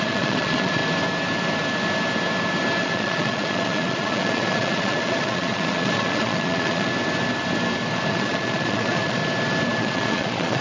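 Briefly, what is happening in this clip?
Helicopter engine and rotor noise heard from inside the cabin in flight: a steady, loud drone with a thin, steady high whine running through it.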